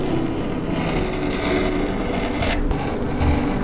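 Rotary cutter rolling through linen fabric against a cutting mat: a soft, steady scraping as the blade follows the pattern's edge.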